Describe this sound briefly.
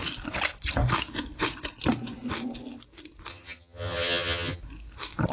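Close-miked eating of malatang noodle soup.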